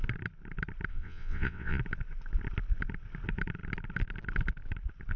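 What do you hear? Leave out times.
Mountain bike descending a rough dirt singletrack, heard from a camera mounted on the rider: constant irregular rattling and knocking of the bike over bumps, with a low wind rumble on the microphone.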